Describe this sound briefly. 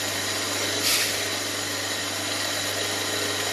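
Small milling machine's spindle motor running steadily while a small drill bit is fed down into a brass workpiece to drill a shaft hole.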